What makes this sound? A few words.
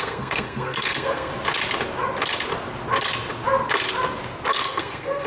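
ratchet wrench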